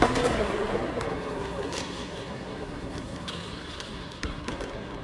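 A rumbling, crackling noise slowly dying away after a crash, with a few scattered sharp clicks. It is the sound laid over a Life Saver candy cracking apart in slow motion.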